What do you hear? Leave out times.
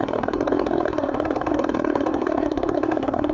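Stihl MS270 two-stroke chainsaw.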